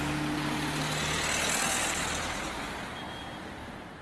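A car passing close by: engine hum and tyre noise, loudest in the first two seconds and then fading away as it moves off.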